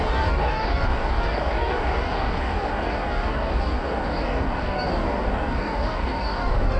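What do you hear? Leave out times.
Boeing 777 jet engines at takeoff thrust during the takeoff roll: a loud, steady rumble.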